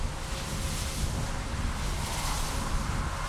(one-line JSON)
{"title": "field east from Wicko - wind turbine", "date": "2015-08-16 00:04:00", "description": "standing under a huge wind turbine at midnight. it was totally dark, only a red blinking warning light at the top of the tower poorly illuminated the structure and the ground around it. the swoosh of the enormous propeller together with the ripping wind were breathtaking and pretty scary. at the same time the sound was very hypnotic. the wail of the turbine went up and down as if a plane was landing and taking off.", "latitude": "54.68", "longitude": "17.63", "altitude": "20", "timezone": "Europe/Warsaw"}